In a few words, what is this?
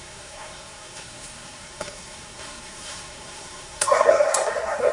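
dog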